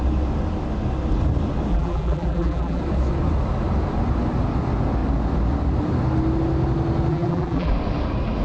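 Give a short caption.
Sanriku Railway diesel railcar running along the line, heard from on board: a steady rumble of engine and wheels on the rails.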